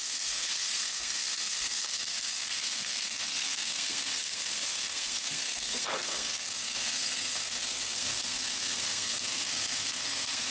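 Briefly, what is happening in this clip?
Sliced onions sizzling as they stir-fry in a nonstick frying pan, stirred with wooden chopsticks, with a steady frying hiss and a few sharp knocks against the pan.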